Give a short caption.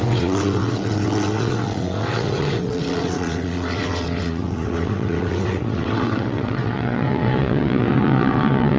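Engines of several racing powerboats running flat out as the boats pass, their pitches rising and falling.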